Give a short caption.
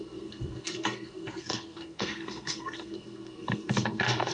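Tarot cards being shuffled and handled: a run of light, irregular clicks and flicks of card stock.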